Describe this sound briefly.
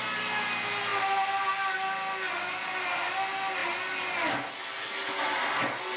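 Bosch EasyCut 12 cordless 12-volt NanoBlade saw running as its blade plunge-cuts straight down into a wooden board.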